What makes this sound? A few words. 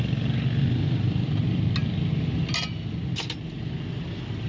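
street traffic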